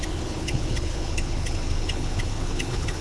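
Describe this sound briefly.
Low engine and road rumble heard from inside a car's cabin while it drives slowly through junctions, with the turn-signal indicator ticking at an even rate through much of it.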